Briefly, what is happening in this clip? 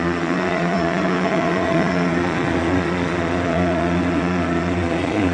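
Shark Navigator upright vacuum cleaner running steadily as it is pushed back and forth over thick carpet: a constant rushing of air with a steady motor whine.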